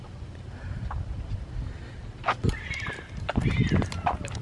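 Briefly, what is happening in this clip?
Two cats squaring off for a fight.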